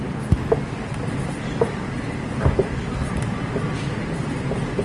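Felt-tip marker writing on a whiteboard: faint, scattered short squeaks and taps as the tip strokes and lifts.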